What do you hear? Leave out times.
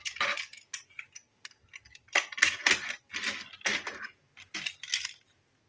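Screwdriver turning small screws in a plastic toy train car and the plastic parts being handled and pulled apart.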